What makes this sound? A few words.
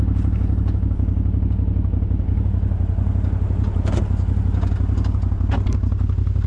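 UTV engine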